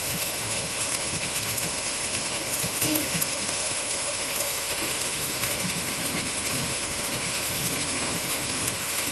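Pea-stuffed kochuri (koraishutir kochuri) deep-frying in hot oil in a kadai: a steady sizzle full of fine crackling.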